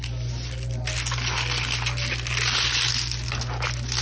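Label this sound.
plastic film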